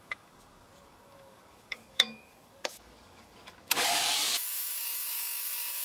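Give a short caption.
A few light clicks.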